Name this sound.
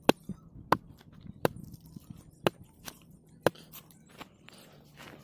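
coconut chopping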